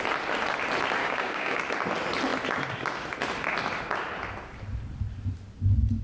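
Audience applauding as the performers take the stage; the clapping dies away about three and a half to four and a half seconds in, leaving a few soft low thumps near the end.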